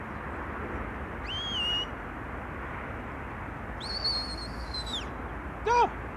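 Sheepdog handler's whistle commands to a Border collie working sheep: a short whistle that rises and levels off about a second in, then a longer, higher whistle that drops at its end, followed near the end by a brief, lower falling call.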